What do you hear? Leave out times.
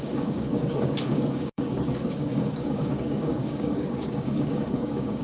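Wood fire burning: a steady low rush of flames with frequent sharp pops and snaps from the burning logs.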